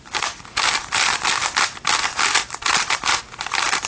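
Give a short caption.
GAN 356 M magnetic 3x3 speed cube being turned fast by hand, out of the box and not yet lubricated: a quick run of plastic clicks and scraping layer turns with a papery, sandy sound. There are a few brief pauses between runs of turns.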